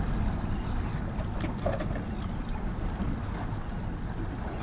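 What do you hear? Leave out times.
Fishing boat under way at sea: a steady low rumble of motor, wind and water, with a couple of brief knocks.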